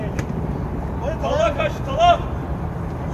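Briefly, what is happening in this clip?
Players shouting and calling out to each other during play, with a few sharp thuds of a football being kicked.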